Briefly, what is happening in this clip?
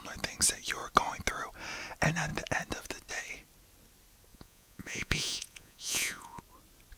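A man whispering, in phrases broken by short pauses.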